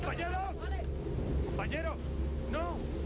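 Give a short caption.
A steady low rumble under held droning tones.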